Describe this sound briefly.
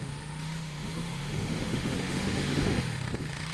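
ATV engine running under load as the quad pushes snow with a front plow blade.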